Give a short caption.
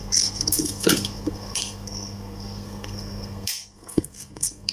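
Bench handling noises from a small 12 V DC compressor motor being reassembled: irregular clicks, taps and scrapes of the metal armature, a small tool and the plastic end cap with its bearing.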